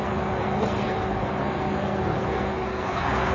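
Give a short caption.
Insects calling.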